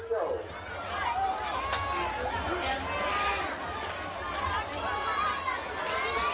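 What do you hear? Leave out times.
Several voices chattering close to the microphone, the talk of people on a football sideline with no clear words, over a steady low hum.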